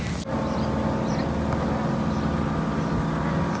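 A steady motor hum made of several held tones, starting sharply about half a second in and cutting off just before the end.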